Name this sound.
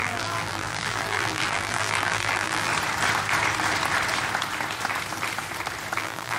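applause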